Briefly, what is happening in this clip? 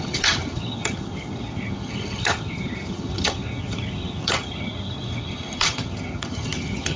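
Trading cards being handled and laid down on a playmat at a table: scattered sharp clicks and taps at an uneven pace.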